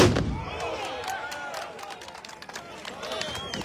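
A single loud volley of black-powder muskets fired together by a line of charging tbourida horsemen, one blast that dies away within about half a second, followed by voices from the crowd.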